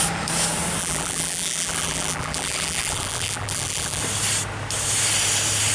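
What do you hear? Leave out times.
Airbrush spraying, its air hiss stopping and starting as the trigger is worked, over a steady low hum.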